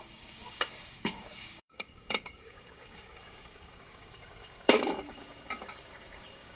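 Gravy sizzling in a hot steel kadhai as water is ladled in, then a steel ladle stirring and clinking against the pan. There are several sharp clinks, the loudest about five seconds in.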